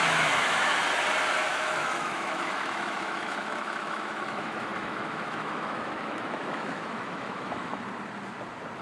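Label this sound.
fire truck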